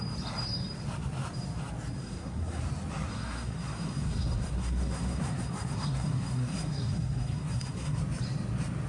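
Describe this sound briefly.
Pencil scratching on sketchbook paper in many short strokes, over a steady low hum.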